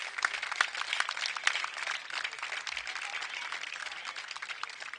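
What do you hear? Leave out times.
Crowd applauding.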